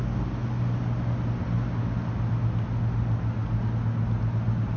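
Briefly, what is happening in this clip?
An engine running steadily at idle: a low, even hum with a faint throb.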